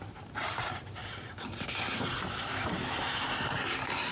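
Paper rustling and sliding as a page of a hardcover picture book is handled and turned: a brief rustle about half a second in, then steadier, slightly louder rustling from nearly two seconds in.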